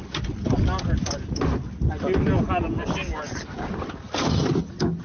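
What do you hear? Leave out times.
Wind buffeting the microphone on an open boat, with a few indistinct voices and knocks.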